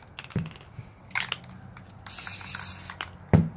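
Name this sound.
spray can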